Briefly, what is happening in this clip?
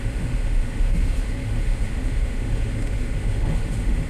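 Passenger train running over the rails, heard from inside the carriage: a steady low rumble.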